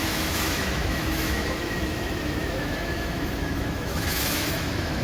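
Inclined moving walkway running: a steady mechanical rumble with a faint high whine, and a brief hiss about four seconds in.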